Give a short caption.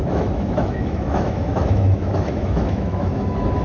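Freight train of covered hopper cars and tank cars rolling past, wheels clattering over the rail joints, with brief wheel squeals now and then.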